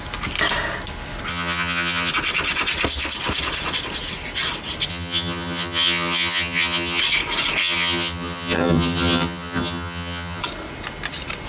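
Metal tip of a fine-tip glue bottle rubbing and scratching quickly back and forth across cardstock as liquid glue is spread, in several spells, with a brief knock about nine seconds in.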